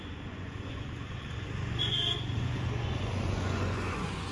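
Road vehicle running steadily in traffic, a low engine and road rumble, with a short high-pitched horn toot about two seconds in.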